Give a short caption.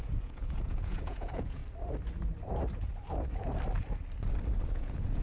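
Wind buffeting the microphone of an action camera on a mountain bike descending fast on a gravel trail, a heavy rumble throughout, with the tyres rolling over gravel and the bike knocking and rattling over bumps at irregular intervals.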